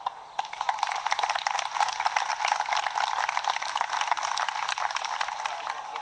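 Crowd applauding, starting about half a second in: a dense, steady patter of many hands clapping.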